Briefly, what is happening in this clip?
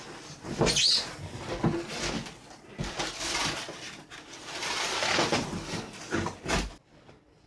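Cardboard shipping box dragged up and off a plastic-wrapped portable washing machine: scraping and rustling in several surges.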